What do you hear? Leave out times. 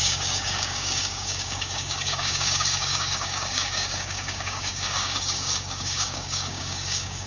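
Water spraying from a hose wand in a steady hiss, over an engine idling steadily underneath.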